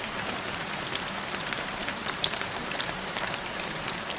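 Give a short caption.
Steady rain falling on a hard surface, a continuous wash of noise dotted with many sharp little drop ticks.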